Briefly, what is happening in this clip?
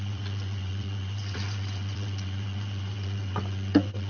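Shami kabab patties shallow-frying in oil.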